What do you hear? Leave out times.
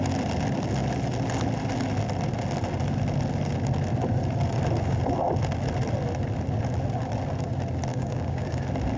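Chevrolet Camaro SS 1LE's 6.2-litre V8 running steadily near idle while the car rolls at walking pace, heard from inside the cabin.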